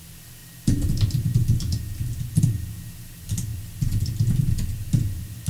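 Typing on a computer keyboard: a run of keystrokes with dull thuds begins about half a second in and goes on in quick bursts.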